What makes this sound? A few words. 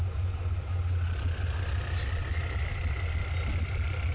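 diesel locomotive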